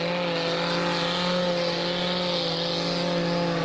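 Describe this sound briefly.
Off-road 4x4 engine held at high revs, its wheels spinning in deep mud during a tow recovery.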